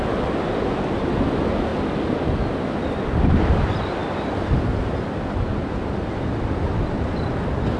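Rough inlet water rushing and breaking against a rock jetty, with wind buffeting the microphone; a stronger gust hits about three and a half seconds in.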